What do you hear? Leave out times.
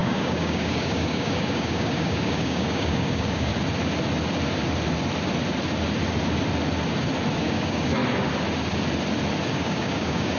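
Steady machine noise of a coated-sand foundry molding line running, its flasks carried along the conveyor track.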